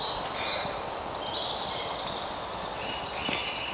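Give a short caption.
Woodland birds singing, several songs overlapping and coming and going, over a steady outdoor hiss. A few soft footsteps sound on the dirt path.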